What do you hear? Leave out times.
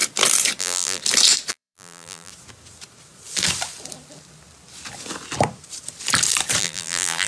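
Hands squeezing and kneading slime.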